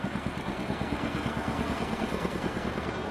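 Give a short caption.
Single-cylinder diesel engine of a two-wheel tractor (power tiller) running under load, hauling a trailer of rice sacks, with a rapid, steady firing beat.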